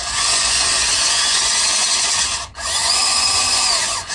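WPL B-1 1/16-scale RC truck's electric motor, gearbox and new drive shafts whirring as the wheels spin freely off the ground, tested in three runs with brief breaks about two and a half and four seconds in. During the middle run a whine rises, holds, then falls as the throttle is eased.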